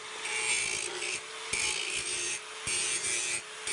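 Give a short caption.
Electric angle grinder with an abrasive disc grinding the steel of a knife blade made from an old chainsaw, a continuous harsh grinding over the motor's whine.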